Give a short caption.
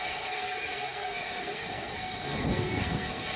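Landed Starship SN15 venting at its base, with a small methane fire burning there after touchdown: a steady rushing noise.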